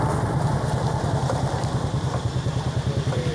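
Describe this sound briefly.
Steady low rumble of a small engine running at idle, pulsing quickly and evenly.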